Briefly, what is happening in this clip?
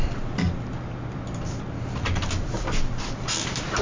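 Scattered clicking and tapping, like typing on a computer keyboard.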